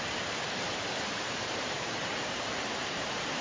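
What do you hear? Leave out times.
Steady rush of a mountain stream's water over rapids.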